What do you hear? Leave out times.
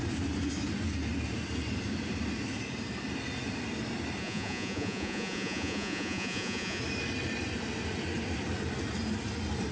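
Double-stack intermodal container train rolling past: a steady rumble and clatter of well-car wheels on the rails.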